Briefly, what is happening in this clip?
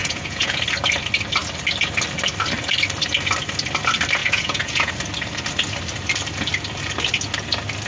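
Battered meat kebab pieces deep-frying in hot oil in a steel kadai: a steady crackling sizzle.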